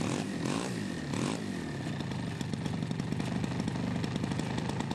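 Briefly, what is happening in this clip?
Engine of a large radio-controlled Curtiss Jenny model biplane running as the model taxis on grass and comes to a stop, its pitch wavering up and down.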